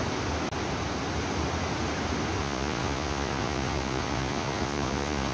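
Waterfall pouring into a flooded, churning river: a steady rush of water, with a brief dip in level just under half a second in.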